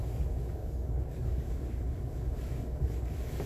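Steady low rumble of a Ford Maverick Tremor pickup crawling along a rough dirt trail, heard from inside the cab: drivetrain and tyre noise with some buffeting on the phone's microphone.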